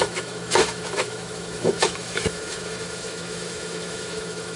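A handful of sharp clicks and taps in the first couple of seconds, the loudest about a second in, from handling the HTC HD2 phone as its microSD card is put back in. A steady low electrical hum runs underneath.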